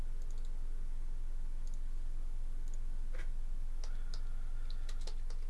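Scattered clicks of a computer keyboard and mouse, coming thicker in the last couple of seconds, with one louder knock a little past halfway. A steady low electrical hum runs underneath.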